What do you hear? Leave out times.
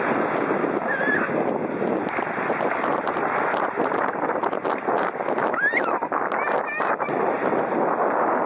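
Busy beach ambience: a crowd of bathers talking and calling.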